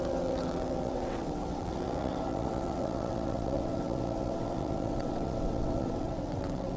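A boat motor running steadily, its pitch dipping and then rising higher about two seconds in, and dropping back again near the end as the speed changes.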